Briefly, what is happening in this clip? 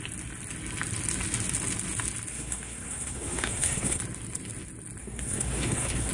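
An egg frying in a small skillet.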